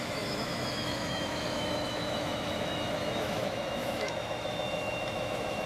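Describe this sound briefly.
Class 57 diesel locomotive 57302's turbocharged two-stroke EMD 645 V12 engine running at high revs with a steady turbocharger whine.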